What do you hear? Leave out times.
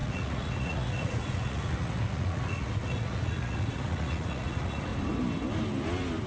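Procession of motorcycles passing, many engines running together in a steady low rumble.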